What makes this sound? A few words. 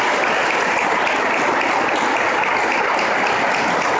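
crowd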